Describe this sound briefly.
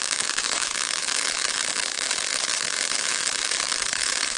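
Kimbolton Glittering Gemstones combination firework fountain burning: a steady rushing hiss of sparks thick with crackles.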